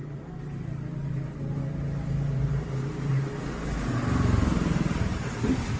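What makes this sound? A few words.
vehicle engine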